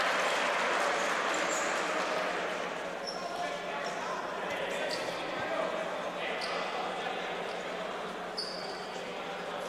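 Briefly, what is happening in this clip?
Murmur of many voices from spectators and players in a large gym, with a volleyball bouncing on the hardwood floor now and then.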